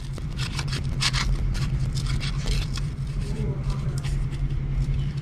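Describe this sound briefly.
Scissors snipping through thin paper in a run of short, unevenly spaced cuts, over a steady low hum.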